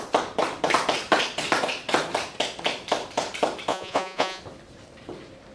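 Brief applause from a small group of people: sharp, distinct claps at about five a second that die away about four and a half seconds in.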